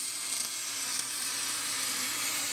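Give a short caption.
Wire-feed welding arc crackling steadily as a weld bead is run on the steel plate of a boat's bulwark rail, with a faint steady hum from the welder.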